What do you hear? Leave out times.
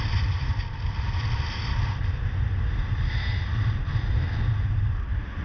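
Strong wind buffeting the camera microphone: a steady, heavy rumble with a hiss over it, with wading through shallow water.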